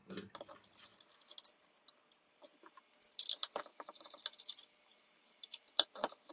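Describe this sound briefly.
Small screwdriver clicking and scraping in the tiny screws that hold a hard drive's circuit board, with the little metal screws clinking as they are taken out and handled. Irregular sharp clicks and taps throughout, now and then close together.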